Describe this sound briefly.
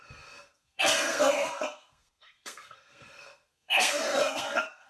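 A man retching and vomiting.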